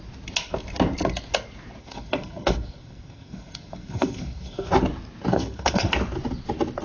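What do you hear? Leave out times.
Irregular clicks, taps and light rattles of hard plastic as a car side mirror's housing and its removed glass are handled.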